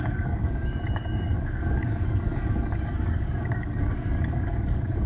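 Steady low rumble of wind and road noise while riding along an asphalt road, with faint steady tones and a few light clicks.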